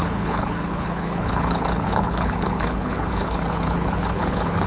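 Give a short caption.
2HP Honda four-stroke outboard motor running steadily under way, pushing a small boat along at a constant throttle.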